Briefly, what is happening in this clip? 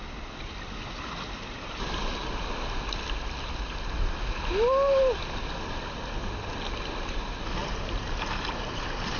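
Sea surf washing over the lava-rock pools, a steady rushing with a low rumble.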